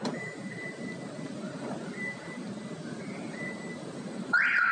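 Toyota Fortuner alarm siren giving a short, loud rising chirp near the end. It is the alarm system's confirmation that it has been switched from silent mode to sound (beep) mode after the lock–unlock–lock–lock combination on the remote.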